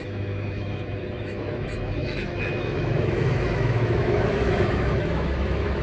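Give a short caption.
Corded electric hair clippers buzzing steadily as they cut short hair over a comb, the hum swelling and easing as the blade works through the hair.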